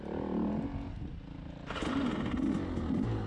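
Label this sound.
dirt bike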